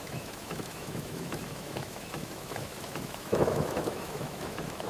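Steady rain with many sharp drop ticks. About three and a half seconds in, a sudden louder rush of noise rises over it and fades within about half a second.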